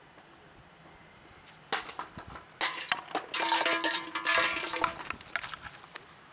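Footsteps crunching on a gravel path as someone hurries up, a run of sharp, crunchy scrapes from about one and a half seconds in until about five and a half seconds in. Over the middle second and a half a steady, held tone rings out.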